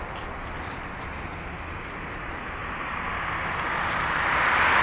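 Boeing 737-800 freighter's CFM56 jet engines just after touchdown on the landing roll-out. The roar swells over the last few seconds as reverse thrust is applied to slow the aircraft.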